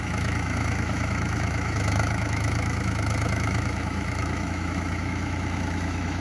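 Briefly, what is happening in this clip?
Powertrac Euro 50 tractor's three-cylinder diesel engine running steadily under load while it pulls a rotavator through the soil.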